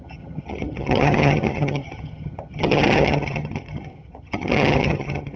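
Worn Briggs & Stratton lawnmower engine running, a fast even pulse underneath, with three loud bursts of crackling noise. The engine was earlier run without oil: its piston is loose in a scored cylinder, and it is blowing oil smoke.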